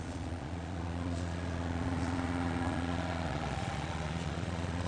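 An engine running steadily at an even speed, with a regular beat of firing pulses.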